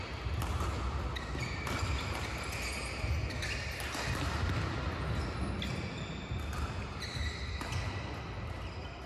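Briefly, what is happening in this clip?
Badminton play on several courts: rackets striking shuttlecocks, shoes squeaking on the court mats, and footfalls.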